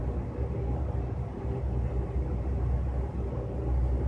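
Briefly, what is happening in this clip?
Steady low rumble with a constant hum underneath, unchanging throughout.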